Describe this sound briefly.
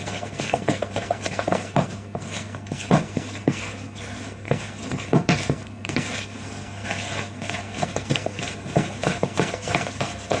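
Wooden spoon beating and scraping thick cake batter in a plastic mixing bowl: irregular knocks and taps of the spoon against the bowl, with soft wet scraping between.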